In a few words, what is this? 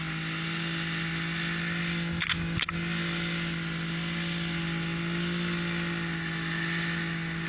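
snowmobile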